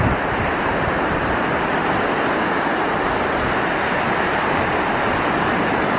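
Small Baltic Sea waves washing onto a sandy, stony shore in a steady rush, with a brief gust of wind buffeting the microphone just after the start.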